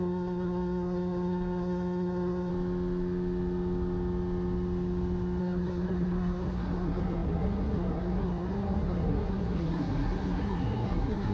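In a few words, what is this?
outboard motor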